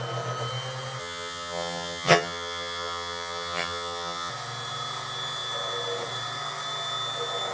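Small benchtop drill press running as a hole is drilled into a hinoki board: a steady motor hum with a high whine, a sharp knock about two seconds in after which it runs a little quieter, and a lighter click a second and a half later. The drill is not running right and lacks speed.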